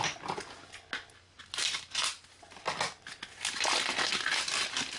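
Clear plastic wrapping on a stack of postcards crinkling in short, irregular rustles as the pack is lifted out of a cardboard box and handled. The rustling is busiest about two seconds in and again around four seconds in.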